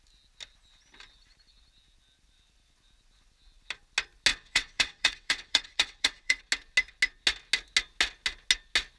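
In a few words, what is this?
mallet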